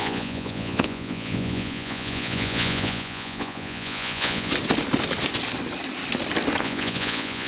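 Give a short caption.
Mountain bike riding along a dirt singletrack: steady tyre and wind noise, with scattered sharp clicks and knocks from the bike over the rough trail.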